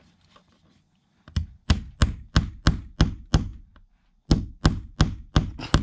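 Hammer blows on the underside of the wooden roof deck, driving a nail up through it to mark the chimney pipe's centre for the roof side. Two runs of quick, even strikes, about three a second, starting about a second in, with a short pause in the middle.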